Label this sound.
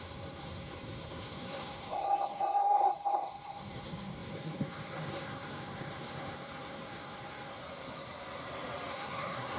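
steam locomotive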